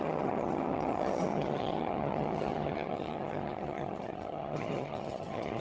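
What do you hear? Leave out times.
Metro train running through a tunnel, heard from inside the carriage.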